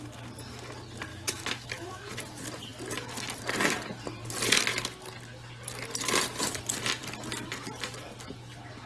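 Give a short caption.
Costume jewelry jangling and clinking as it is handled: metal chains and beads knocking together in irregular clusters of small clicks.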